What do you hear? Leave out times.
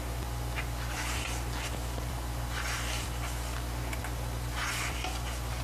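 Pages of a thick paper photobook being turned by hand.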